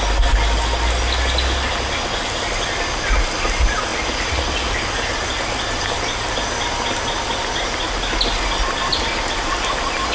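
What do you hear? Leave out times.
Steady hiss like running water, with scattered faint chirps and clicks throughout.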